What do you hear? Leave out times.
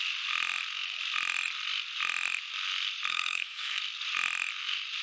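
A dense, steady chorus of calling wildlife.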